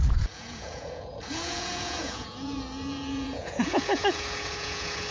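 Small electric motor whining at a steady pitch that steps up and down. A loud low rumble cuts off abruptly just after the start, and four quick loud squeaks come about three and a half seconds in.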